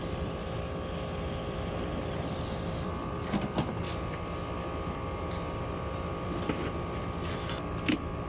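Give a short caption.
Steady mechanical hum with a low rumble.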